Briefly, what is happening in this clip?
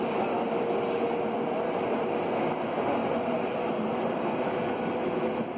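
Running noise of an Alstom AS 02 steel-wheeled metro train heard from inside the car.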